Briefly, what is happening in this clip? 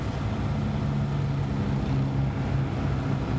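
Semi-truck diesel engine running with a steady low hum, heard inside the cab.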